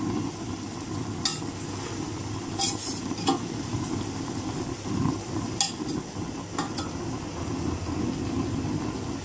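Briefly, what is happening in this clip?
A spatula stirring chunks of fried vegetables through a sauce in a metal cooking pot. Irregular sharp clicks and scrapes where the spatula knocks the pot's side sound over a steady low background.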